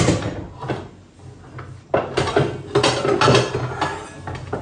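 Metal wire pan rack and cookware being handled on a countertop: clattering and rattling, with a sharp knock just after the start and a busier run of clatter from about two to four and a half seconds in.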